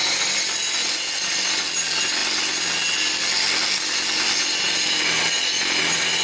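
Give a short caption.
Bosch angle grinder with a carving disc running steadily while it grinds and shaves into a block of wood, a high motor whine over the rasping of the disc on the wood.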